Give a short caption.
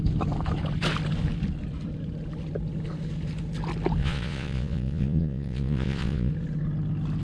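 A small engine running steadily, with water sloshing and splashing and scattered light knocks over it.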